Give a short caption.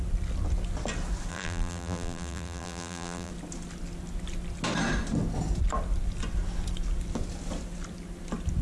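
Wooden spoon stirring penne pasta in a cheese sauce in a stainless steel bowl: wet, sticky mixing with irregular knocks and scrapes of the spoon against the bowl.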